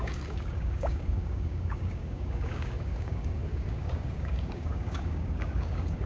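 A few faint, soft splashes of a double-bladed kayak paddle dipping into calm water as the kayak is paddled away, over a low steady rumble.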